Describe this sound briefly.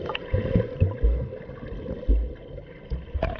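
Pool water splashing and gurgling around a phone sealed in a waterproof pouch, heard muffled, with uneven knocks and sloshes throughout.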